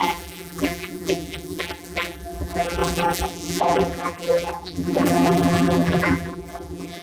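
A wooden spoon knocking and scraping against an aluminium pot while chopped onion, tomato and green pepper are stirred, with scattered light clicks and one louder knock about three and a half seconds in.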